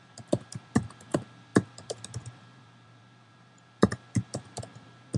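Typing on a computer keyboard: quick runs of keystroke clicks, with a pause of about a second and a half in the middle, over a faint steady hum.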